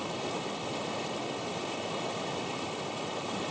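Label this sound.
stream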